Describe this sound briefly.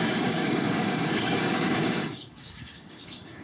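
Handheld canister gas torch hissing steadily, its flame brazing a copper refrigerant pipe joint at a deep freezer's compressor.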